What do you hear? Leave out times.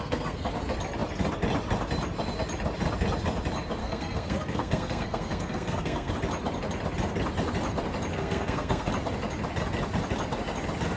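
R188 7 subway train running on the elevated steel structure, its wheels clattering and rattling over the rails as it passes and pulls away.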